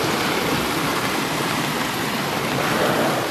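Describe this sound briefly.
Steady rush of water from flooding after heavy rain, an even noise with no distinct events.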